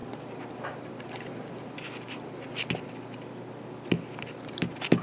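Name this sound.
plastic parts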